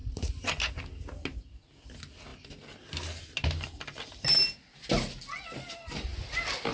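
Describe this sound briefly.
A chrome wall-mounted mixer tap being handled and offered up to plastic water-pipe fittings: scattered light clicks and knocks of metal and plastic.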